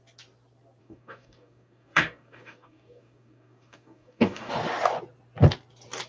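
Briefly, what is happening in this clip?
Large shrink-wrapped cardboard memorabilia boxes being handled and set down on a wooden desk: a few scattered knocks and thumps.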